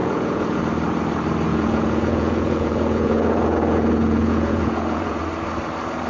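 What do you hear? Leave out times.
Single-engine propeller warbird flying overhead in an aerobatic display.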